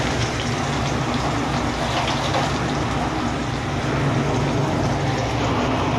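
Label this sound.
frying food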